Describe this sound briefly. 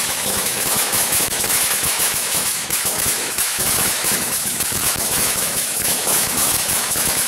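A long string of firecrackers going off on the road in a rapid, unbroken stream of sharp bangs.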